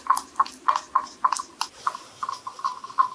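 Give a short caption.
Silicone spatula stirring chocolate chips, cream and cream cheese as they melt in a glass bowl set in hot water, with wet stirring sounds and quick ringing taps of spatula and glass.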